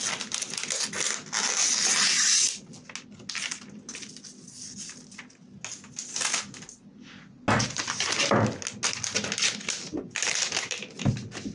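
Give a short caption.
Crinkling of a thin, shiny plastic cellophane sheet being handled and folded in a journal, in irregular bursts with short pauses.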